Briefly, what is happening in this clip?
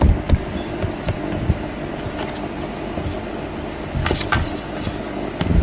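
Two cats play-fighting on a desk.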